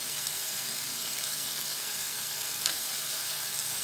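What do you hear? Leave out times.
Steady sizzling of small pieces of boneless chicken frying in oil, with sharp clicks now and then as a knife cutting slices of white bread strikes the plate.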